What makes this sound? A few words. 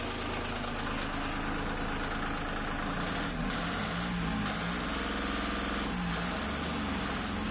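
diesel engine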